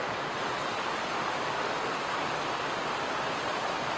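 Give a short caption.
Steady, even wash of shopping-mall ambience with no single clear voice or event.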